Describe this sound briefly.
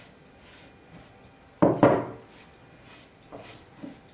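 A flat paintbrush brushing sealer over decoupage paper on a wooden board.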